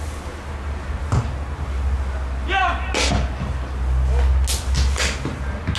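About five sharp knocks spread through, with a brief pitched call, like a shout, a little past two and a half seconds in, over a low steady rumble.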